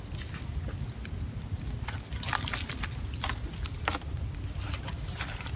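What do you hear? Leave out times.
Scattered soft clicks, snaps and rustles of a baby macaque scrambling over a log and twigs, over a steady low rumble.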